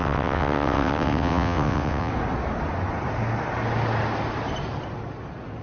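Steady rushing background noise with a faint low hum, swelling about a second in and fading gradually over the last couple of seconds.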